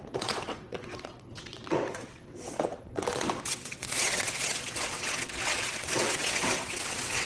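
Plastic lids snapped and pressed onto plastic meal-prep containers, a few separate sharp clicks. Then used parchment paper is crumpled up off a metal sheet pan, a continuous crinkling through the second half that is the loudest part.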